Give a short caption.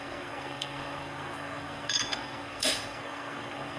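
Sharp metal-on-metal knocks and clinks at a lathe chuck as a steel bar is adjusted to run true.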